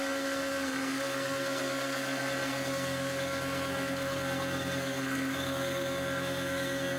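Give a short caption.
Tormach CNC lathe turning the outside diameter of a 6061 aluminum wheel across its holes, an interrupted cut. The cut gives an unusual steady pitched hum with several overtones.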